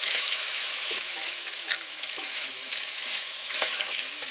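Ghonghi, freshwater snails in their shells, sizzling in hot oil in a karahi while a spatula stirs them. A few sharp clicks come through as the shells and the spatula knock against the pan.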